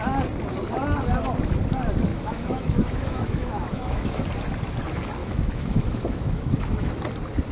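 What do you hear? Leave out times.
Wind rumbling on the microphone and water noise aboard a Venetian rowing boat under oar.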